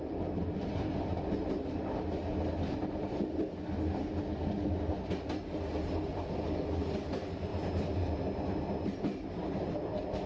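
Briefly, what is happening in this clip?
Passenger train carriage running along the track: a steady rumble of wheels on rail with frequent clicks and knocks over rail joints.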